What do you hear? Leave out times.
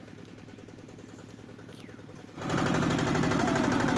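Two-wheel power tiller's single-cylinder diesel engine running with a fast, even chugging.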